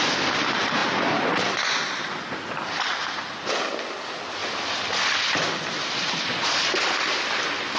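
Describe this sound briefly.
Combat gunfire and explosions.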